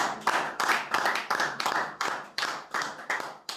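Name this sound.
applause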